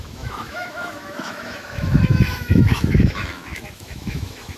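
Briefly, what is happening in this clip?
A flock of African geese and Muscovy ducks calling: scattered honks and shorter gliding calls throughout.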